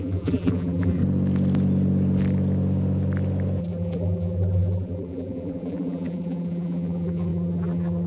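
A steady low mechanical hum that keeps an even pitch throughout, with a few light clicks about half a second in.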